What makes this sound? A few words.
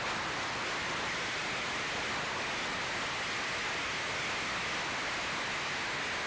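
motorcycle wind noise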